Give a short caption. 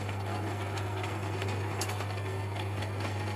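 Metal lathe running, its boring bar cutting the inside of a spinning aluminium collar: a steady motor hum under a hiss of cutting noise.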